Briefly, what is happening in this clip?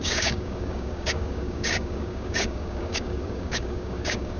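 Laser-cut mechanical seven-segment display moving its segments.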